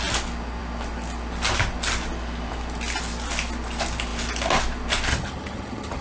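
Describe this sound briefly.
Foil-wrapped baseball card packs crinkling and cardboard boxes sliding and bumping as they are handled, in short scattered rustles and light knocks.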